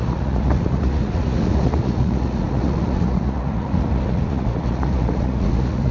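Wind buffeting a GoPro's microphone over the low, steady rumble of a car driving, with a few faint ticks.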